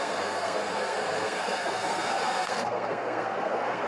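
Steady low hiss of outdoor background and microphone noise, with a single sharp click a little before three seconds in.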